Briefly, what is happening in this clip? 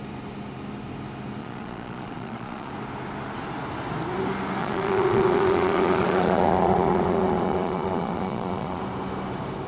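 Roadside traffic with a steady low engine hum.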